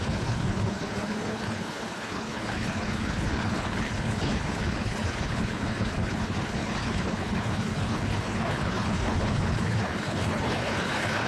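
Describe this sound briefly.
Steam-hauled train running by with a low rumble that grows steadily louder.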